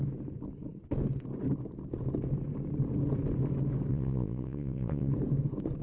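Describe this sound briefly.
Mountain bike riding fast down a dirt trail.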